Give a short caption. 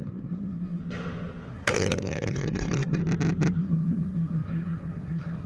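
Padel rally: the ball is struck by rackets and hits the court's walls.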